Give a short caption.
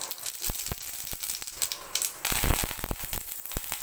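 Curry leaves frying in hot oil in a kadai: a steady sizzle dotted with sharp crackles and pops.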